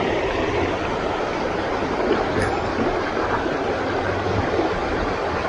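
Steady rush of creek water running over shallow riffles.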